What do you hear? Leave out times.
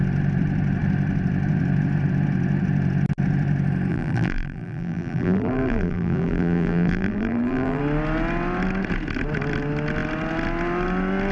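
Sportbike engine under way, heard from on the bike.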